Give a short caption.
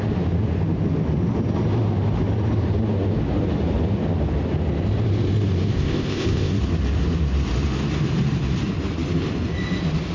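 South Western Railway third-rail electric multiple unit running alongside the platform.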